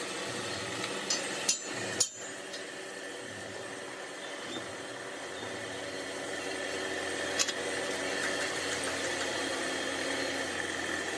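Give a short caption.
Pillar drill press running steadily while drilling steel bosses on a truck brake drum.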